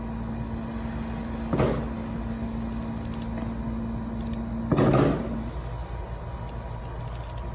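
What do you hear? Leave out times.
Fireworks going off out of sight.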